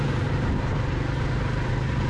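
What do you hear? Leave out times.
Motorcycle engine of a sidecar tricycle running at a steady cruising speed, heard from the sidecar as a constant low drone with tyre and road noise.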